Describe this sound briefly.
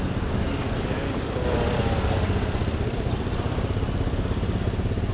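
A motor vehicle engine running steadily at low revs close by, a continuous low rumble over general street noise.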